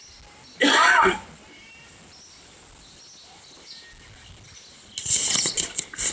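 A hushed kneeling crowd with faint bird chirps; about half a second in, one short cough-like burst from a person; for the last two seconds, rustling and handling noise on the phone's microphone as the camera moves.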